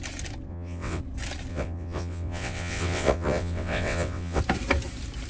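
Takeout food packaging being handled: irregular clicks, taps and rustles of paper bags and containers, over a low steady hum.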